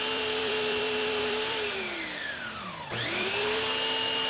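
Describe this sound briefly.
Benchtop belt sander switched on with a steady motor whine and belt noise.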